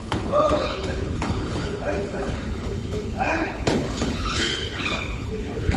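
Pigs being herded in a pen with metal rails: a few short high-pitched calls and scattered sharp clanks and knocks.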